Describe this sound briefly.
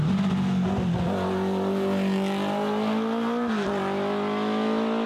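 DAREN MK3 Cosworth sports prototype running flat out up a hill climb, its engine revving hard and rising in pitch through each gear.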